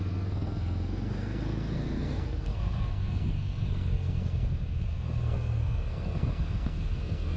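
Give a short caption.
Single-cylinder Kawasaki Ninja 250 SL motorcycle engine running while riding, with wind noise on the camera mic.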